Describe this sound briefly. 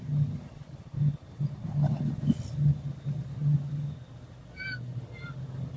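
Restored hand-cranked coil winding machine being cranked fast, its geared spindle spinning.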